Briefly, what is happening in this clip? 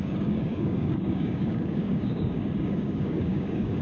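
Jet airliner's engines at takeoff thrust heard from inside the cabin.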